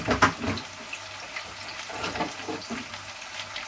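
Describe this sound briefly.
Sliced red onions sizzling steadily in hot oil in a wok, with a few soft knocks and crackles along the way.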